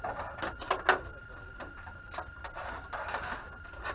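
Clicks and knocks of a Panasonic CRT television's plastic rear cabinet being handled and fitted, with two sharp knocks about a second in. A steady high tone runs underneath.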